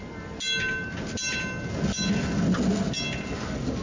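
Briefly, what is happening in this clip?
PCC streetcar moving off along the street track.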